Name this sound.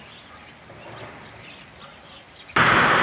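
ambient noise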